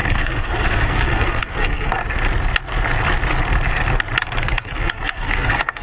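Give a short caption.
Mountain bike tyre rolling fast over a stony dirt and gravel trail, heard right by the front wheel: a steady loud rumble and crunch of gravel, packed with sharp clicks and rattles from stones being struck.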